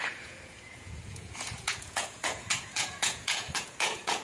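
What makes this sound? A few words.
hand-patted dough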